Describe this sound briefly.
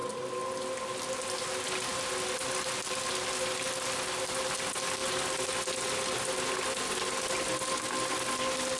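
Steady rain falling, thick with small drop ticks and growing slowly louder, over a few held droning tones.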